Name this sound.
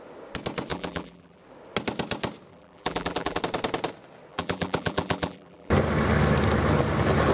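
machine gun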